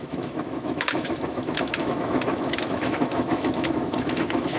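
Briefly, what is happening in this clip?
Thermite reaction burning in the crucible of an aluminothermic rail weld.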